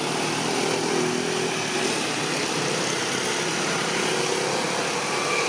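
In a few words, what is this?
engine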